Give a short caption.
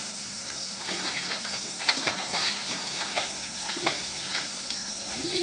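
Swimming-pool water splashing irregularly as a child kicks his legs while holding a kickboard.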